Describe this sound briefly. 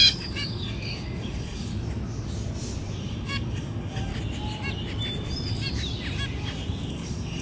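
Caged zebra finches calling.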